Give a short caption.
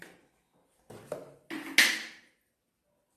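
Utility knife blade cutting through the cardboard of a shoebox lid: a run of rasping, scraping strokes with a few sharper peaks, broken by short pauses.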